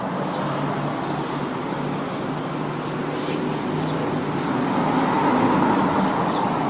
North Berkeley Sunday Morning Coming Down
Sunny Sunday morning coming down, new millennium version